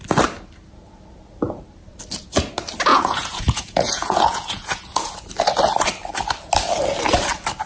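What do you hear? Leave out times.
Glossy glitter slime being squished, stretched and folded by hand, giving sticky crackling and popping sounds in bursts.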